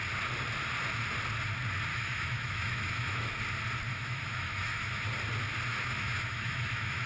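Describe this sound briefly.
Skis running fast over groomed corduroy snow, with wind rushing over the skier's camera microphone.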